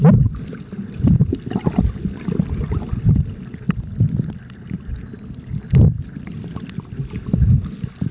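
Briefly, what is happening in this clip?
Muffled underwater sound picked up by a submerged camera.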